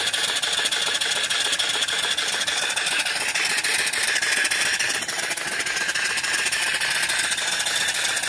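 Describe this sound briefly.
Homemade single-cylinder steam engine (3-inch bore, 3-inch stroke, cast-iron) running on steam from a boiler.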